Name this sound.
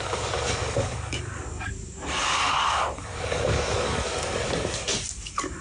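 blowing through straw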